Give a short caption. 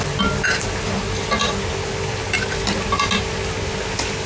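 Floured sardines deep-frying in a pot of hot oil.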